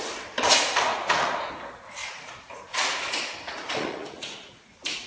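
Irregular knocks and taps from hand work on a floor, about seven in all, each with a short ring-out. The loudest come about half a second in, and they get fainter toward the end.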